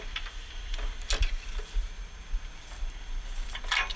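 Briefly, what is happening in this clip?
Steel safety chains clinking and rattling in short clusters as they are hooked around a dump truck's rear bumper, over a low steady rumble.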